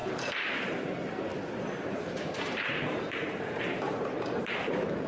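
Pool balls clicking against each other a few times over a steady hall murmur, with a couple of short taps and a soft thud.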